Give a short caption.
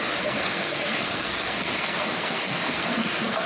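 Feed being stirred in a metal bucket: liquid sloshing.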